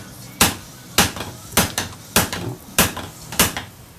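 Hand hammer striking red-hot quarter-inch-wall steel pipe on an anvil, eight sharp blows in an even rhythm about 0.6 s apart, each with a short ring. This is hand forging of the hot pipe into a cone.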